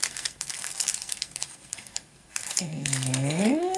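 Clear cellophane gift bag crinkling in quick, dense crackles as it is handled and opened. Near the end a drawn-out hum of a voice slides upward in pitch.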